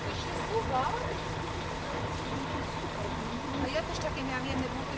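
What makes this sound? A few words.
street traffic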